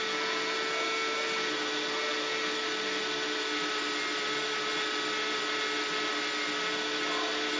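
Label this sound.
power drill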